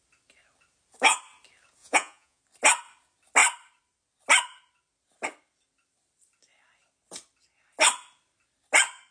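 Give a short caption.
A small Chihuahua-type dog barking: about fourteen short, sharp barks, some in quick pairs, with short pauses between.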